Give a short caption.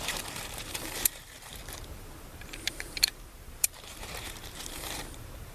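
Cartridges being loaded one at a time through the loading gate of a Ruger Super Blackhawk .44 Magnum single-action revolver: scattered sharp metallic clicks as rounds drop into the chambers and the cylinder is turned. A plastic bag of cartridges crinkles in bursts as rounds are picked out of it.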